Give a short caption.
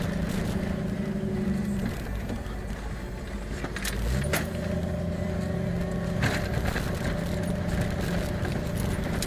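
A 4x4's engine heard from inside the cab while driving a rough dirt road. Its pitch drops and climbs again several times as the throttle comes off and back on, with scattered clicks and rattles from the cab over the bumps.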